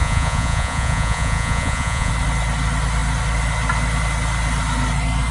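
Engine of a boom truck running steadily, a low even rumble, while its crane swings an empty drywall fork.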